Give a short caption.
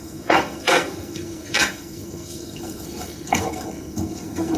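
Wooden spatula knocking and scraping against a non-stick frying pan as pork chops are moved about in their braising liquid.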